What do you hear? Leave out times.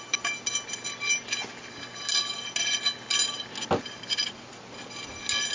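A large steel hex nut spun by hand down a long threaded steel bolt turned from 1-inch rebar: many light metallic clicks with the rod ringing.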